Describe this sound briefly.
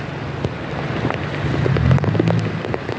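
Heavy rain falling on a car, heard from inside, a steady hiss dotted with sharp hits of single drops.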